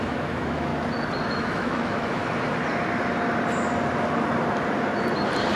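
Steady urban traffic noise, an even rumble and hiss with a faint steady hum, with a few faint short high tones over it.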